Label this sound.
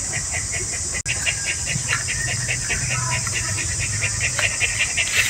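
insects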